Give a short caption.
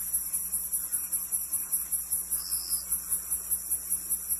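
Crickets chirping in a fast, even pulsing rhythm.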